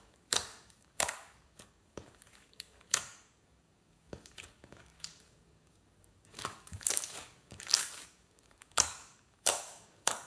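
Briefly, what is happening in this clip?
Green glittery slime being squeezed, stretched and pressed by hand with crushed eyeshadow worked into it, giving irregular sticky pops and crackles with short quiet gaps between them.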